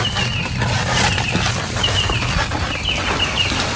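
Small birds chirping in short, wavering calls again and again over a steady low hum.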